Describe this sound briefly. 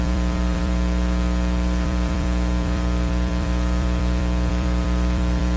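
Steady electrical mains hum with many evenly spaced overtones, over a constant hiss. No sound of the train itself is heard: the film is silent.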